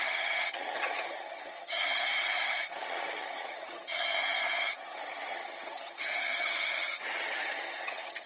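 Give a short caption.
Firefighter breathing through an SCBA mask and regulator.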